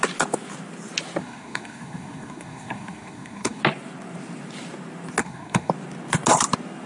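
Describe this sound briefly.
Computer keyboard being typed on: scattered single keystrokes, irregular and with short pauses between them, some clacks louder than others.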